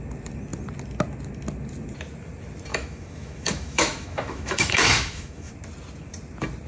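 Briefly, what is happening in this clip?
A metal ink knife scraping and tapping as it works letterpress ink on a glass slab and on a platen press's ink disc: scattered clicks and scrapes.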